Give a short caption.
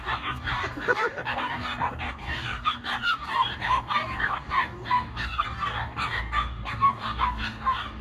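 Several puppies yapping and barking in rapid, overlapping high-pitched yips, with some whimpering.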